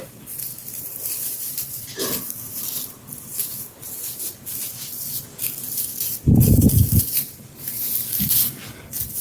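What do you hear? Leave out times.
Plastic branches of an artificial Christmas tree rustling faintly as they are handled.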